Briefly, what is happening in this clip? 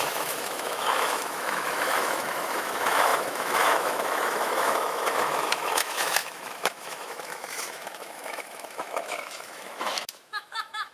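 Skateboard wheels rolling on stone paving in a steady roar, broken by irregular sharp clacks of tail pops, board strikes and landings.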